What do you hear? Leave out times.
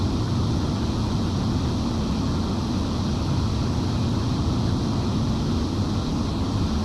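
Broadcast transmitter's cooling blowers running: a steady, even rush of air noise, heaviest in the low range, with no change in pitch or level.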